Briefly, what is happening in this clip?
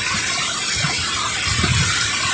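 Floodwater rushing steadily: a waterfall swollen by flooding pours over rock ledges and sheets across the ground.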